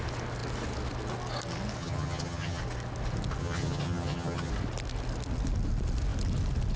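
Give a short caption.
Outdoor ambience picked up by an open microphone.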